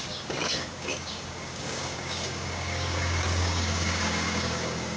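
A few light clicks and taps as aluminium frame pieces and a ruler are handled and set against each other on a workbench, the sharpest in the first second. A low hum swells and fades away in the middle.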